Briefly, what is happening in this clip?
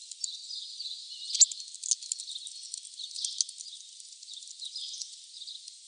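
Hawfinch cracking sunflower seeds in its heavy bill on a seed-strewn feeder tray.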